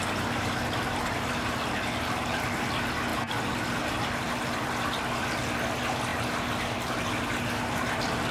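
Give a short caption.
Wall-mounted waterfall fountain: water flowing steadily down its stone face and splashing into the copper trough at the bottom. A faint steady hum runs beneath the water.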